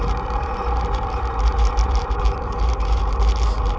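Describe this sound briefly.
Wind rushing over the microphone of a camera on a moving bicycle: a steady, loud low rumble with a hiss of motion over it.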